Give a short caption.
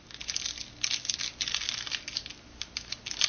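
Small clear plastic bag crinkling and crackling in the hands as earrings are unwrapped from it, a dense run of small irregular crackles that starts after a short lull.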